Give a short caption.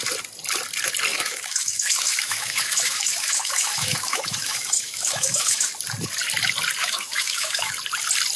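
Water pouring steadily from an outdoor hose pipe, splashing over raw whole chickens being rinsed by hand into a basin.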